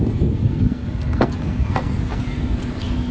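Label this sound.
car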